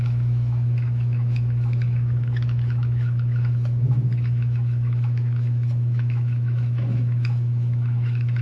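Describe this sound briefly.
Soft scratchy, crackling strokes of a small foam roller spreading varnish over a napkin-decoupaged plaque, coming in clusters with short pauses, over a steady low hum.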